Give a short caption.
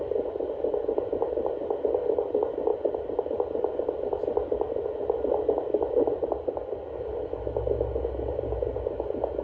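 Handheld fetal Doppler monitor playing the fast, pulsing whoosh of unborn kittens' heartbeats picked up through a pregnant cat's belly.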